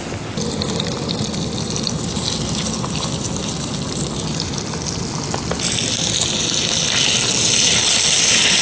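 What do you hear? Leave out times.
Pork slices sizzling in hot fat in a small stainless-steel frying pan.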